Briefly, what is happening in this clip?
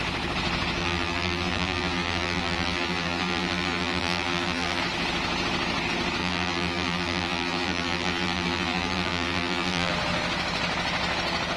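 Belt-driven grass chopper running at speed, powered by a stationary engine, shredding long grass stalks fed in by hand.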